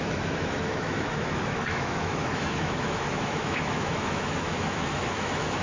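Steady, loud rushing noise of a working manually stoked wood-fired steam boiler. Two sharp clacks of firewood sticks being handled come about two seconds in and again near four seconds.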